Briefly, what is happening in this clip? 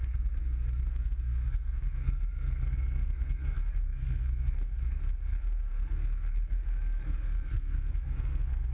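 PGO 500i off-road buggy's engine running steadily as it climbs a trail, with its pitch rising and easing slightly.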